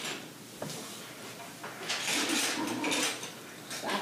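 Small plastic Lego pieces being handled: light clicks, clatter and rustling, scattered and uneven, busier in the second half.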